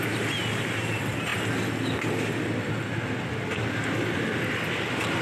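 Steady outdoor background rumble like distant road traffic, with a few faint sharp clicks scattered through it.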